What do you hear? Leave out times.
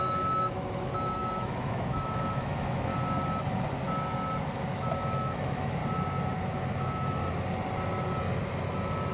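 Heavy diesel machine running steadily.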